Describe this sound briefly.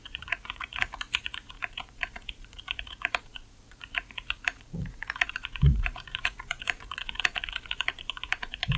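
Fast typing on a Tofu65 65% mechanical keyboard with lubed Gateron Yellow linear switches, Domikey white-on-black keycaps and lubed TX stabilisers: steady key clacks with a few short pauses. A few low thumps come from furniture being moved elsewhere in the house.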